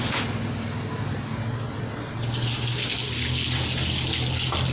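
Live rice-field eels and a few small fish thrashing in a plastic basin of water: wet splashing and crackling that grows dense about two and a half seconds in, over a steady low hum. A single sharp click comes just after the start.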